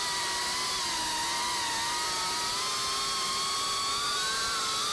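FPV quadcopter's electric motors and propellers whining loudly, heard from its onboard camera, several close pitches wavering up and down together with throttle changes as it flies low and fast.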